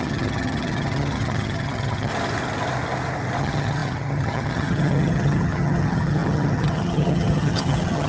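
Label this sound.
vehicle engine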